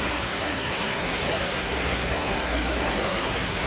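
Heavy downpour and rushing floodwater in a flooded street, a steady dense hiss.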